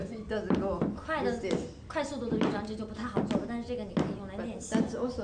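Boots stamping on a wooden stage floor, four sharp knocks about a second and a half apart, marking the beat over a voice talking.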